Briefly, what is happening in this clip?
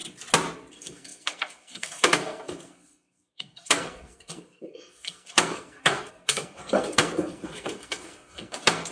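Partly filled plastic water bottles flipped and landing again and again on a glass tabletop.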